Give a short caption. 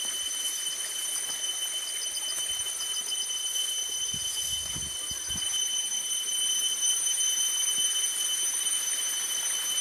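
A steady high-pitched insect whine holds throughout over a faint hiss, with a few short chirps in small runs.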